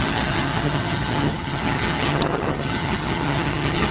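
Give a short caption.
Caterpillar 3406B inline-six diesel engine of a 1989 Freightliner FLD semi idling steadily.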